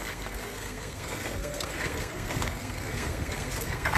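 Wind buffeting a phone's microphone as a steady low rumble, with scattered small knocks of handling as the person filming walks.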